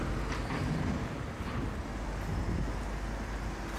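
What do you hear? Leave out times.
City road traffic.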